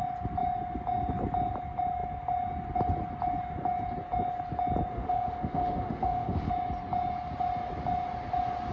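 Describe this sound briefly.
Level-crossing warning alarm sounding steadily while a freight train approaches.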